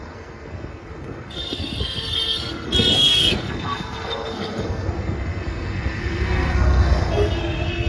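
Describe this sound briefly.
Road traffic with engines rumbling and vehicle horns honking again and again, several horns overlapping in short blasts.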